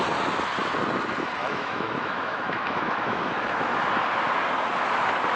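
Steady city traffic noise: a constant rush of vehicles and engines running, with no distinct events.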